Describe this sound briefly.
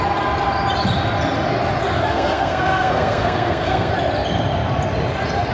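A basketball being dribbled and bounced on a hardwood gym floor during play, with indistinct voices of players and spectators echoing in the hall.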